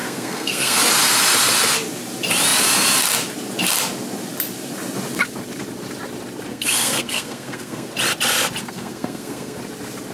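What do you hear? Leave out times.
Cordless drill driving screws through a steel hairpin-leg mounting plate into a monkey pod wood slab.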